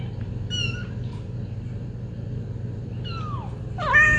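Cats mewing: a thin, high mew about a second in, a falling mew past three seconds, and a louder, lower meow near the end.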